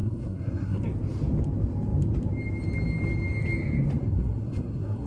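CAF Urbos tram running along street track, heard from inside the driver's cab: a steady low rumble, with a thin high tone sounding for about a second and a half midway.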